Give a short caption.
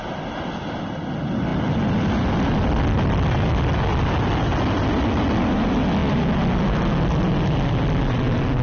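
Kuaizhou-1A small solid-fuel rocket firing at liftoff.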